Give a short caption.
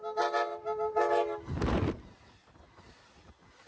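Multi-tone locomotive horn of an approaching train sounding a series of blasts, several long and one or two short, with a brief loud burst of noise a little after the horn stops. Fainter train rumble follows.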